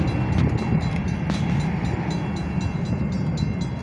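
Metra commuter train approaching: a low, steady rumble, with a quick, regular ticking over it, about three or four ticks a second.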